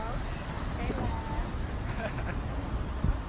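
Street noise through a phone's microphone: a steady low traffic rumble with a few brief voices near the start and about a second in, and a low thump a little over three seconds in.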